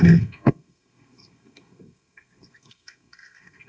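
Stiff picture cards being handled: a brief soft rustle, then a single sharp tap just under a second in, followed by near silence in the room.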